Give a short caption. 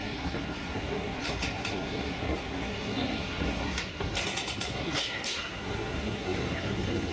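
Vintage electric tramcars running on street track: a steady rumble of steel wheels on the rails.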